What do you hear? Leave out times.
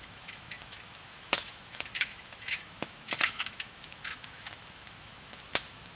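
A wood fire crackling, with frequent sharp, irregular pops and snaps over a low steady hiss.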